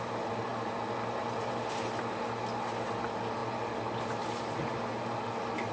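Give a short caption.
Pot of tomato broth boiling steadily on the stove, with a steady hum underneath and scattered short hissing crackles.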